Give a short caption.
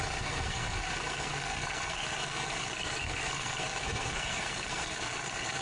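A vehicle's engine idling steadily.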